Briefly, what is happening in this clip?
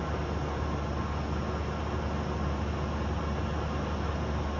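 Cessna 172's four-cylinder Lycoming engine and propeller droning steadily in flight, heard inside the cockpit.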